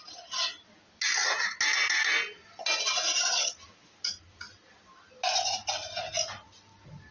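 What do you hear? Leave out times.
Metal spoon scraping and clinking against an aluminium cooking pot as gravy-coated meat is spooned onto a layer of biryani rice. It comes in three runs of rapid scrapes.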